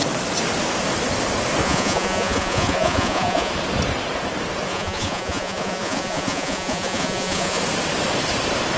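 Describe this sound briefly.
Surf breaking on a beach, a steady rush with wind buffeting the microphone in low thumps now and then.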